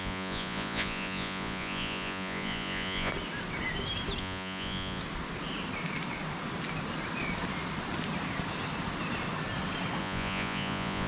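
Steady rushing of a forest stream in a rocky gorge, with small songbirds chirping and twittering over it in short, high calls, and a couple of faint clicks.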